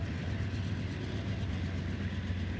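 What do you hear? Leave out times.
Freight train passing close by.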